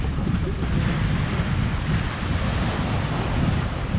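Wind buffeting the camera microphone with a low, uneven rumble, over a steady wash of surf on the beach.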